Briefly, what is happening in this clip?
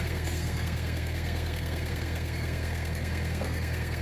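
Hydra mobile crane's diesel engine running steadily under load while righting an overturned truck.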